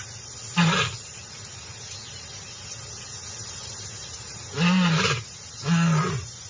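Lion roaring in short grunting calls: one brief call about half a second in, then two louder, deeper calls about a second apart near the end. A brief high chirp sounds just after the start.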